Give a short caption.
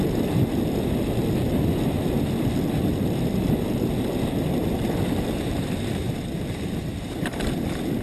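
Steady rush of wind buffeting a helmet-mounted camera's microphone while a sit-down ski cart runs down a snow slope, with the rumble of its skis sliding over the snow.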